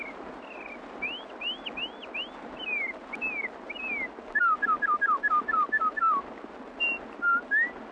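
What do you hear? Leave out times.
Whistled bird-call imitations, sliding chirps and swooping calls, over the steady hiss of a 1928 record.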